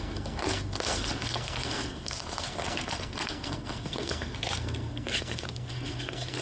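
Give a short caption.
Blue painter's tape being pulled off the roll, torn into strips and pressed and smoothed onto a sock-covered foot: an irregular string of short rasps and crinkles.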